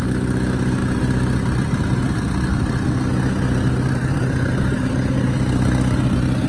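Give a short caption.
Engine of a tracked rice-hauling cart loaded with paddy sacks, running steadily as it crawls through the mud.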